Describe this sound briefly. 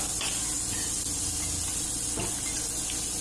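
Peanuts frying in hot oil in an aluminium kadai: a faint, steady sizzle, with a few light clicks of a perforated metal ladle against the pan as the fried peanuts are scooped out of the oil.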